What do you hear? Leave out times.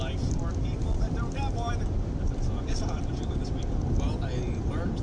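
Steady road and engine noise of a car cruising at highway speed, heard from inside the cabin.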